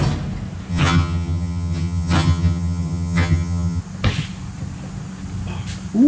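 A series of five sharp knocks or thumps, roughly a second apart, the first with a long ringing tail. Near the end a held, pitched tone begins, rising at its start and then holding steady.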